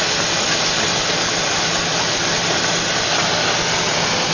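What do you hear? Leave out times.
Faucet running steadily into a stainless steel sink partly filled with water, the stream falling onto a baby's hands and into the bathwater.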